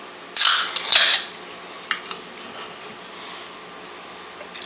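A can of cherry Coca-Cola being cracked open: a click, then a sharp pop and a short fizz of escaping carbonation about half a second in, with a small click a second later.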